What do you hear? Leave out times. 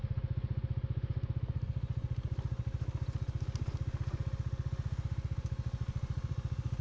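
Motorcycle engine running steadily under way.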